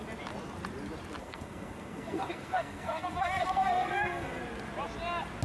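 Men shouting and calling to each other across a football pitch during play. A single sharp thud of a football being kicked comes near the end.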